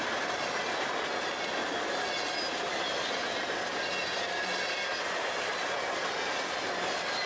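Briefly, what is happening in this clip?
Empty covered hopper cars of a freight train rolling past close by: a steady, loud rumble of steel wheels on rail with repeated clicking over the rail joints. Thin high squeals from the wheels slide up and down in pitch throughout.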